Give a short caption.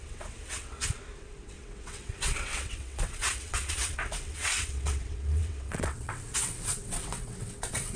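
Low hum of a Mitsubishi Nexiez machine-room-less elevator car in travel, heard from inside the car, under a scatter of irregular clicks and rustles.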